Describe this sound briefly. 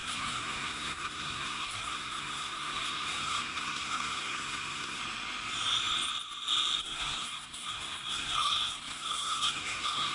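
Ultrasonic dental scaler and saliva-ejector suction running during tartar removal: a steady high-pitched hiss and whine that cuts out briefly several times.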